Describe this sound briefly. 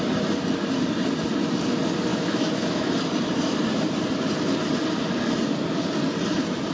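Claas Jaguar 980 self-propelled forage harvester's V12 engine running steadily under full load as the machine chops standing corn for silage. A loud, even mechanical din with a faint steady hum and no let-up.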